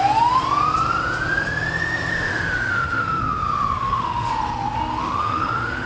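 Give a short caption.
Emergency vehicle siren.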